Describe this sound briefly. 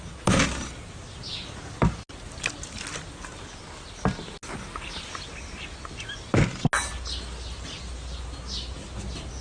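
Cleaver chopping raw chicken pieces on a thick round wooden chopping board.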